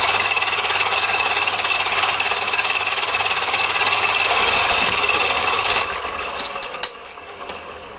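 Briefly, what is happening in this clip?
Mini metal lathe running steadily, with a constant high whine from its motor and drive, while a drill in the tailstock chuck is fed into the spinning cast aluminium handwheel to start the centre hole.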